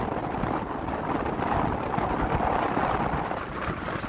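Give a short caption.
Steady running noise of a moving passenger train heard from on board, wheels on the rails, with wind on the microphone.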